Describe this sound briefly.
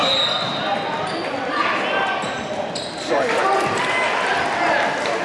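A basketball being dribbled on a hardwood gym floor under a continuous mix of voices from spectators and players, shouting and calling out, in a large, echoing gymnasium.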